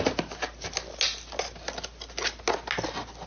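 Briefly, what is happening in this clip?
Cardboard toy box being torn open by hand.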